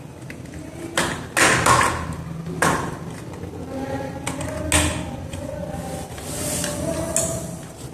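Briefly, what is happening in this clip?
A dozen or so sharp, irregularly spaced plastic clicks and knocks as the body parts of a homemade RC toy tractor are handled and pressed back into place, with soft rustling between them.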